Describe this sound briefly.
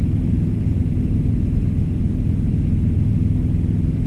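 Light aircraft's engine and propeller running steadily in cruise, heard inside the cabin as an even, low drone with no change in pitch.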